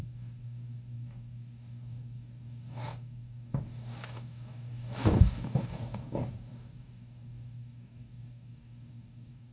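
Steady low hum of a well pump system running as it refills the pressure tank toward its 50 PSI cut-out. There is one sharp knock about three and a half seconds in and a louder cluster of knocks and rustling around five and a half seconds in.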